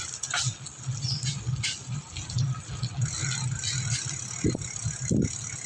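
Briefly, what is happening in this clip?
Riding noise of a bicycle heard from the bike itself: a steady low rumble of wind and tyres on concrete.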